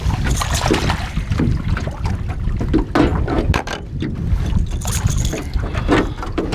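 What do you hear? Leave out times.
Wind buffeting the microphone and lake water lapping against the hull of a small jon boat, with scattered sharp splashes and knocks as a hooked largemouth bass is played to the side of the boat and lifted out.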